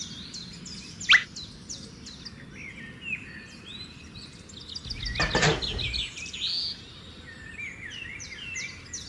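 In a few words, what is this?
toy tractor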